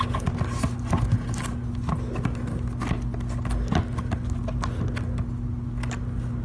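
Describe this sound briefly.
Fingers handling and turning a small cardboard box, giving scattered light taps, clicks and scrapes, over a steady low hum.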